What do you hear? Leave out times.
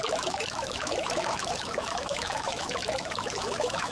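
A brook babbling steadily: a continuous trickle full of small bubbling gurgles.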